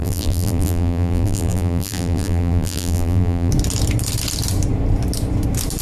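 Parchment baking cup crinkling and crackling in irregular bursts as a plastic bottle is rolled and pressed over the folded paper, over a low steady hum.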